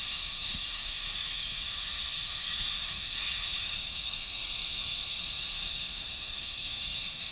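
Abrasive blasting nozzle spraying recycled crushed-glass media: a loud, steady hiss of air and grit, stopping abruptly near the end.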